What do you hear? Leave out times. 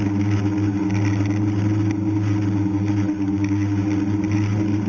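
DJI F550 Flame Wheel hexacopter's six electric motors and propellers humming steadily in flight, heard close up from the onboard camera, with small shifts in pitch as the throttle changes.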